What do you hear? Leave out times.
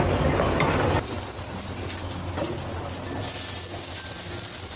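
Chopped garlic and shallots sizzling in hot oil in a wok, stirred with a nylon spatula, with a steady hiss and occasional scrapes and knocks.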